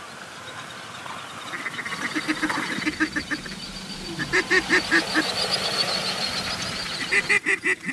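Waterfowl calling: quick runs of duck quacks and goose honks, about five to a second, swelling about four and a half seconds in and again near the end.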